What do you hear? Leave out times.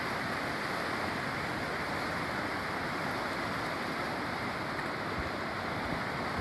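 Muddy, flood-swollen river running fast through rocky rapids: a steady rush of churning white water.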